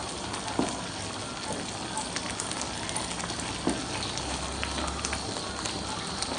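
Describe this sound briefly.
Chocolate syrup of cocoa, sugar and water simmering in a pan, bubbling over a steady hiss, while a wooden spoon stirs it and now and then knocks against the pan.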